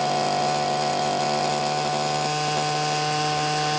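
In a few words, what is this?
RC helicopter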